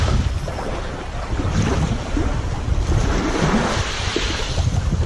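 Wind buffeting the microphone over the wash of sea waves, a rumbling hiss that swells and eases twice. A brief voice sound comes near the end.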